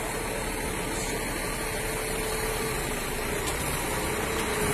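Diesel engine of a Scania K360 coach running steadily at low revs as the coach moves slowly past.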